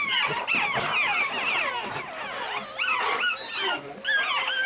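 A litter of five-week-old pug puppies whining and yelping together: many high-pitched, overlapping cries that rise and fall with no break.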